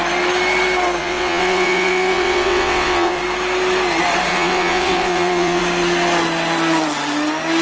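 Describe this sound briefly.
Corded electric grass trimmer running as it cuts grass: a steady motor whine with a rushing cutting noise.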